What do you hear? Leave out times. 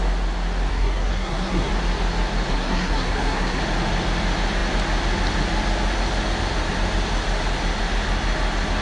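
Diesel passenger train standing at the platform with its engines idling: a loud, steady low rumble under an even hiss, heard from close alongside.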